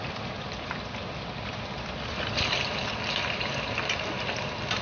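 Hot oil sizzling and bubbling steadily around battered catfish nuggets deep-frying in a pan, with a few sharper crackles from about halfway through.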